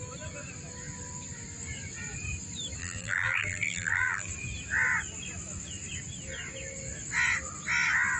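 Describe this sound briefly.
Crows cawing in short harsh calls.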